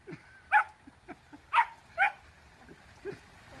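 Australian Labradoodle puppy giving three short, high yips: she wants to get into the pool but is hesitant.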